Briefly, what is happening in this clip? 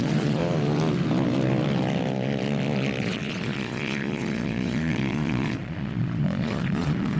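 Racing quads on a dirt motocross track, their engines revving hard and easing off as several ride past one after another, so the engine pitch keeps rising and falling and the sound swells and fades with each pass.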